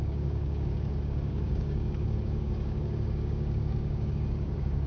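Toyota Land Cruiser's engine and tyre noise heard inside the cabin while cruising at a steady speed on pavement: a steady low drone.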